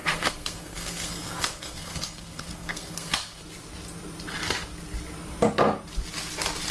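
Plastic bubble wrap crinkling and rustling in irregular short bursts as it is slit with a knife and pulled off a small box.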